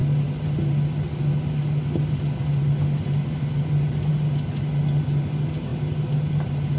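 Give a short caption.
Steady cabin noise inside a Boeing 737-800 moving on the ground: a continuous low hum from the engines and air conditioning.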